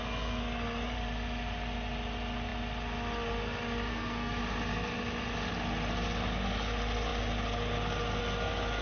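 JCB JS145W wheeled excavator's 4.8-litre four-cylinder EcoMax diesel engine running steadily as the machine moves slowly on its wheels, with a steady whine over the engine rumble. It grows a little louder near the end.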